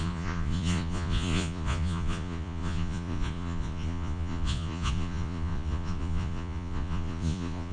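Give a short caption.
Close-miked eating of spicy seafood: chewing with a run of small sharp clicks and crunches, over a steady low hum.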